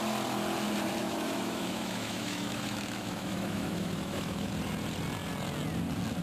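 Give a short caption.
Several pure stock dirt track race cars running together on the track. The engines make a loud, continuous sound that rises and falls in pitch as the cars speed up and slow down.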